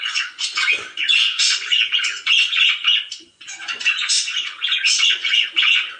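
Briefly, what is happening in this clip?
Several pet budgerigars chirping and warbling together in a dense, continuous chatter of quick sharp chirps, with a few brief pauses.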